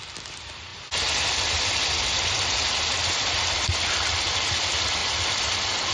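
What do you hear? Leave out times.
Liver and kidneys frying in a steel pan in their own juices, a steady sizzle and bubbling hiss.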